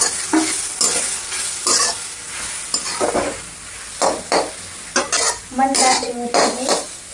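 Flat metal spatula scraping and knocking against a metal kadhai, stirring grated fresh coconut that is frying in ghee, with a light sizzle under the strokes. The strokes come irregularly, about one or two a second.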